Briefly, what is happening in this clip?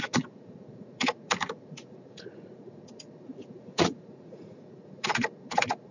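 Keystrokes on a computer keyboard: scattered single taps and short runs of two or three.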